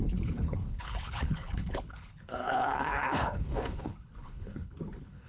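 Water splashing and sloshing against a kayak hull as a hooked barracuda is brought alongside, with a few knocks. Near the middle there is a brief pitched sound, about a second long, rising then falling.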